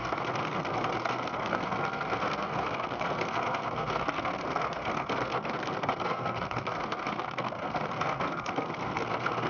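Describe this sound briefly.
Hail and rain hitting a parked pickup truck.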